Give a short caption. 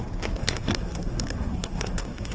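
Fire burning: a rushing noise full of sharp crackles and pops, slowly dying away.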